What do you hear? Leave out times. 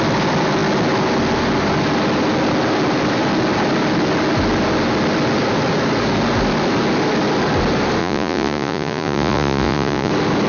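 B-24 Liberator's four Pratt & Whitney R-1830 Twin Wasp radial engines and propellers running steadily in cruise flight, heard from inside the fuselage as a loud, even hum under a rush of air.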